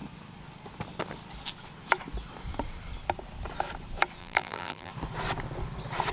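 Large kitchen knives chopping peeled potatoes on a round wooden cutting board: irregular knocks of the blades striking the wood, a few a second.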